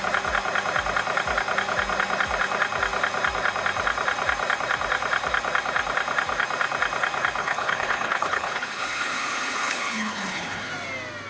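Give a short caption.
Portable 12 V high-pressure PCP air compressor pumping air into a small gas cylinder: a steady, fast pulsing of the piston under a constant whine as the pressure climbs toward 20 MPa and beyond.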